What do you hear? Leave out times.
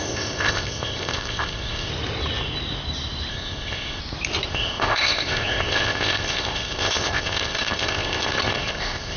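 Ferro rod scraped hard with a knife spine over damp bark tinder.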